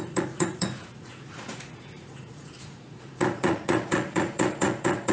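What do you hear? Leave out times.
Small hammer gently tapping a pin punch to drift the front sight pin out of a Trapdoor Springfield rifle's barrel.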